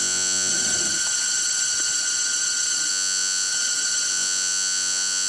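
Steady, unbroken high-pitched drone of forest insects, several pitches layered and holding level.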